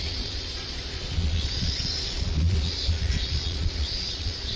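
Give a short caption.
Kittens mewing.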